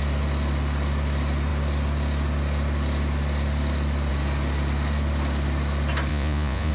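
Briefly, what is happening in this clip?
Engine of a Vermeer D16x20 horizontal directional drill running steadily at constant speed, a continuous low drone that holds the same pitch and loudness throughout.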